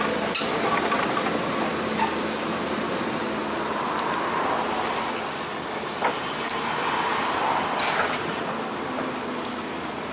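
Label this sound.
excavator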